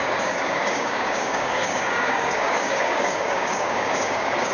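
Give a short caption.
Street-parade din.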